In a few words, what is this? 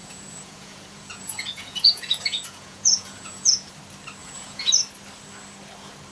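munia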